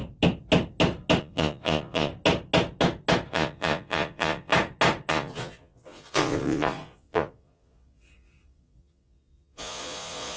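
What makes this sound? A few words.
buffing wheel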